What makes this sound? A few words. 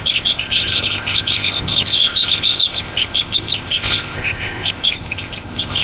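duckling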